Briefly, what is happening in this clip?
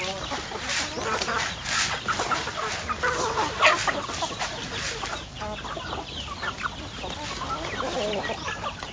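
Flock of native chickens clucking while they feed on scattered grain, with scattered short calls and frequent short clicks.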